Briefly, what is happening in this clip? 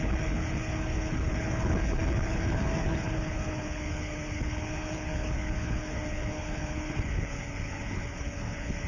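Small electric FPV plane's 2300 kV motor and 7-inch prop heard from the onboard camera.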